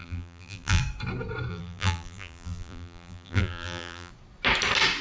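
Sharp clicks and small knocks of fly-tying tools being handled and put down after a whip finish: three clicks spread over the first few seconds, then a louder rustle near the end.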